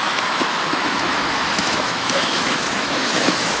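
Footsteps crunching in snow, with a scatter of short, light crunches through the second half.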